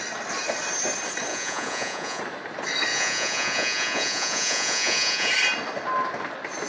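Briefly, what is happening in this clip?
Steel wheels of a long passenger train squealing on the rails as the coaches roll through the station tracks. A shifting set of high screeching tones rides over the rumble of the wheels and drops out briefly several times.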